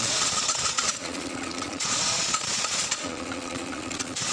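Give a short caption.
A steady machine hum.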